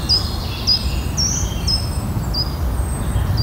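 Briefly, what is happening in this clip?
Outdoor nature ambience: several small birds calling and singing.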